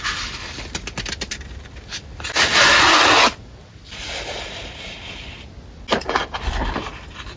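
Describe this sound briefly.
Paper collage pieces being handled on a journal page: light taps of metal tweezers and rustles of paper.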